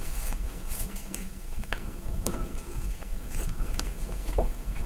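Fingers working a Blu-ray disc on the plastic centre peg of a cardboard digipak: faint rubbing against the card with scattered small clicks.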